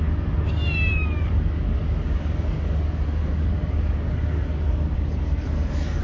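Tabby cat meowing once about half a second in, a single call falling in pitch, over a steady low rumble.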